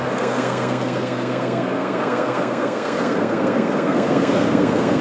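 Diesel shunter running as it moves slowly, hauling a steam locomotive: a steady low engine hum under a broad, even rushing noise.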